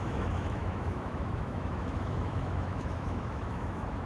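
Steady city street traffic noise: a low, even rumble with hiss and no distinct events.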